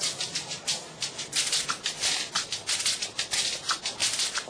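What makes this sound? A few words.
tap shoes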